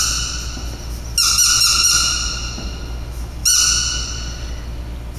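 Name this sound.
squeaky toy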